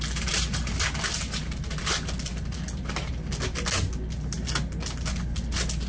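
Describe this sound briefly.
Foil wrapper of a trading-card pack crinkling and tearing as it is pulled open by hand.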